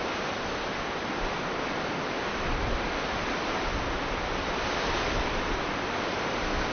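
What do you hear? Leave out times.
Strong wind rushing through pine and forest trees on a mountainside, a steady roar that swells and eases in gusts, with occasional low buffeting of wind on the microphone.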